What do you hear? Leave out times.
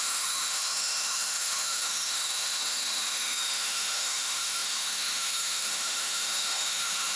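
Puma 2019 Professional electric sawmill sawing through timber: a loud, steady high hiss of the blade in the wood over the hum of its motors.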